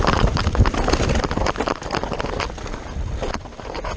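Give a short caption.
Mountain bike descending a rough dirt singletrack at speed: tyres rumbling over the trail with frequent knocks and rattles from the bike, and wind buffeting the microphone.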